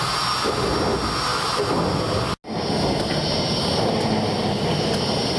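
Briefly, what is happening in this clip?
Pere Marquette 1225, a 2-8-4 Berkshire steam locomotive, standing under steam as it turns on the turntable: a loud, steady roar and hiss of steam.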